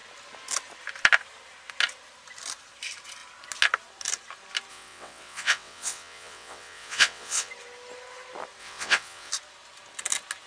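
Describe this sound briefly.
Stiff glittered artificial fern sprays rustling and clicking as they are handled and set into a floral-foam block.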